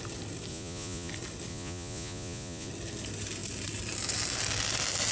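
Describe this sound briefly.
Shredded zucchini and carrot fritters sizzling in a hot nonstick frying pan.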